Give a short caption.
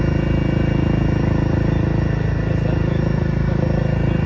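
Helicopter engine and rotor noise heard from inside the cabin.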